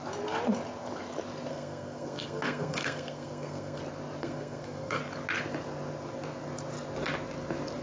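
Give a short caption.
Close-up eating sounds of fried pork cheek being chewed and bitten.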